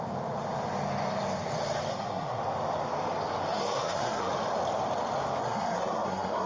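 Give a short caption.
Steady rush of road traffic, with a low engine hum underneath.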